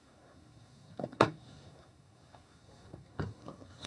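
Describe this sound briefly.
Hands and a small screwdriver working the plastic parts of a CD player's disc-loading mechanism.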